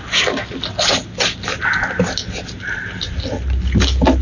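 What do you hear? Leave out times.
Close-miked eating sounds: wet chewing and lip-smacking of rice and spicy curry, with sticky squelches as bare fingers press and gather curry-soaked rice on a wooden plate.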